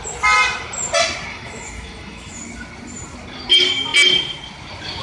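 Vehicle horns tooting at a hairpin bend: a short toot about half a second in, a brief one at about a second, then two short loud toots in quick succession around four seconds in. A heavy vehicle engine rumbles steadily underneath.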